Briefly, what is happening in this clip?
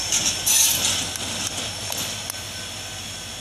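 HGMU-30 diesel-electric locomotive running light past at close range.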